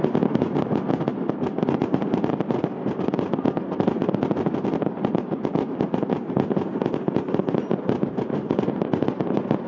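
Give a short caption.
Aerial fireworks shells bursting one after another in a dense, unbroken run of bangs and crackles.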